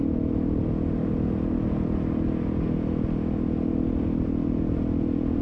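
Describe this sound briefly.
Yamaha WR250R's single-cylinder four-stroke engine running steadily under way.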